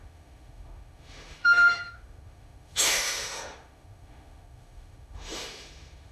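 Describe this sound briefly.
A woman's forceful breaths out while lifting a kettlebell in front raises.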